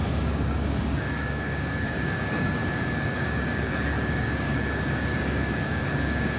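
Steady, loud machinery noise of a ship's engine room: a constant roar with a thin, steady high whistle joining about a second in.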